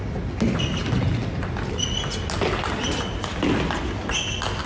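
Table tennis play: a few sharp clicks of the celluloid ball on bat and table, mixed with short high squeaks of players' shoes on the court floor.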